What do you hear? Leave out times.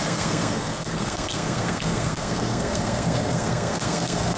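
A 96 oz T-bone steak sizzling as it sears in a hot pan, a steady hiss dotted with sharp pops and crackles of spitting fat. A steady low hum runs underneath.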